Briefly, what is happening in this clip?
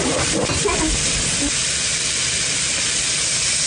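Pork belly and beef slices sizzling on an electric griddle, a steady frying hiss.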